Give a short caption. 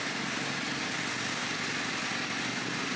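Dirt bike engines running, a steady loud mechanical drone.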